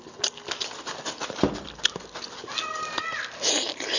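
Close-miked eating sounds: small mouth clicks and smacks, a short high-pitched tone a little past the middle, then the start of a bite into a piece of stewed monkfish near the end.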